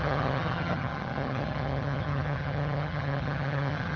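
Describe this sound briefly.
Thomas LB 85 skid steer loader running steadily as it digs soil with its bucket. The engine note dips briefly several times, and a higher wavering whine runs over it.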